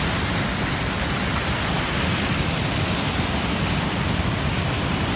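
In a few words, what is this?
stream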